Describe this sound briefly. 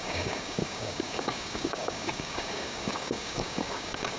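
Irregular footsteps crunching and brushing through dry grass, leaves and twigs while walking a trail.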